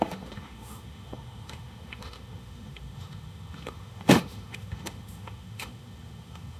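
Small clicks and knocks from the plastic body and door of a child's electric ride-on toy car as a child climbs out, then one sharp knock just past halfway as the plastic door is pushed shut. A steady low rumble and a faint steady high tone lie underneath.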